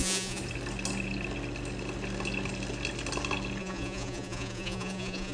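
A BUNN drip coffee maker brewing: coffee trickling and dripping into its glass carafe with small crackles, over a steady low electrical hum. A brief loud hiss comes right at the start.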